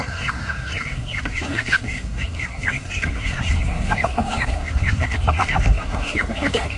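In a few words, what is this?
chicken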